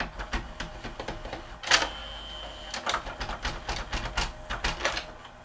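JVC XL-M407 CD changer mechanism clicking and clattering as it moves to load another disc: a run of rapid clicks with two sharper clacks about two seconds apart and a brief high whine after the second, stopping about five seconds in.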